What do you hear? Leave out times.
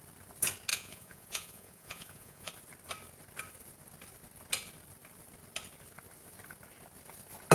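Wooden spatula knocking and scraping against the inside of a stainless steel saucepan as boiled mung beans are scooped out of it. The knocks are irregular, each with a short metallic ring.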